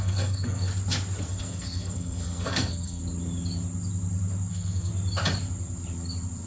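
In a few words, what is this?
hum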